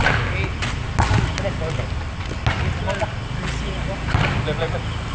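Basketball bouncing on an outdoor concrete court: five sharp slaps at irregular intervals, with faint voices in between.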